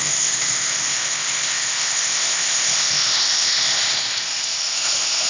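Diced onion sizzling steadily in hot oil in a non-stick frying pan.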